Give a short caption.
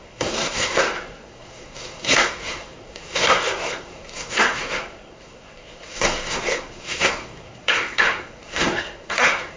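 A kitchen knife chopping onion on a plastic cutting board.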